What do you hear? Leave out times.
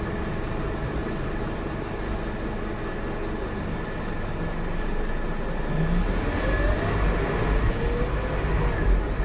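Scania K230UB bus heard from inside the passenger saloon while under way: a steady drone from the five-cylinder engine and drivetrain with a constant whine over a deep rumble.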